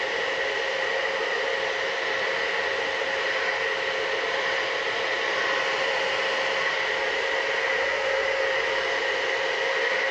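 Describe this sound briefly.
UNIKARA ionic hair dryer running steadily with an ocean-wave bowl diffuser attachment, blowing into wet hair.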